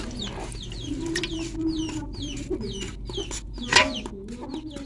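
Chickens clucking amid short, high, falling chirps that repeat about three times a second. About four seconds in comes one sharp, loud splash-slap from fish thrashing in a water-filled bucket.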